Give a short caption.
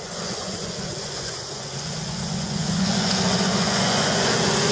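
Land Rover's engine pulling the truck slowly through deep muddy ruts at low revs. It grows much louder as the vehicle comes up close.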